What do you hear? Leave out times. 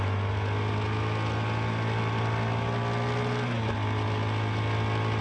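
A 1972 BMW R75/5's air-cooled flat-twin engine running hard at racing speed, heard from on board with wind rush. It eases off for a corner.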